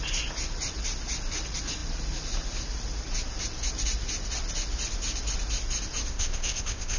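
Brush nib of a Copic alcohol marker scratching on paper in quick back-and-forth colouring strokes, several a second. The marker is running dry.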